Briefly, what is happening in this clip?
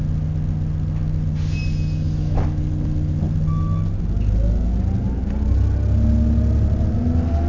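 Orion VII city bus heard from inside the cabin.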